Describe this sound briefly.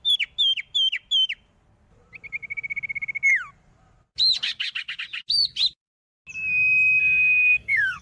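Common iora (sirtu/cipoh) calls, one clip after another with silent gaps. Three long held whistles each end in a sharp downward slide. Between them come rapid chattering bursts, a quick run of about five short falling notes and one buzzy trill.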